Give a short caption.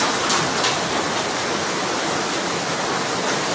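Floodwater rushing in a torrent through a street, a steady roar with scattered sharp knocks.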